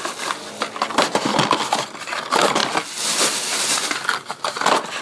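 Plastic shopping bag and clear plastic blister packs crinkling and rustling as toy cars are handled and stuffed into the bag. Irregular crackles and clicks run throughout, with a sharper crackle about two and a half seconds in and another near the end.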